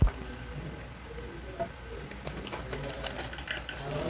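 One sharp knock as the hand-twisted garlic chopper is struck against the plastic bowl, followed by faint small clicks and scraping as the minced garlic is scraped out of it.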